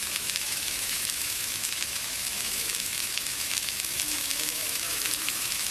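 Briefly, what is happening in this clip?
Fish fillets coated in green masala sizzling and frying in oil on a flat griddle.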